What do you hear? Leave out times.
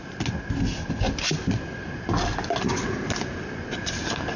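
Cardboard trading cards being handled on a tabletop, picked up, slid and set down: scattered light clicks and taps.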